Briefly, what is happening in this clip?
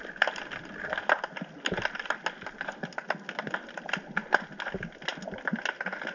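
Dense, irregular clicking and crackling picked up by an underwater camera.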